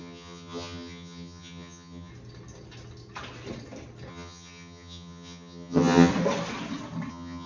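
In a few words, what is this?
running water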